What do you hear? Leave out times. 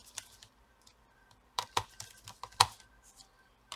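Small screws being driven back into a laptop's CPU/GPU cooler with a precision screwdriver: bursts of quick, light metallic clicks and scratching, broken by a few sharper taps.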